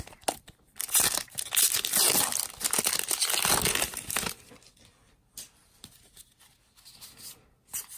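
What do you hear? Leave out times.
A Magic.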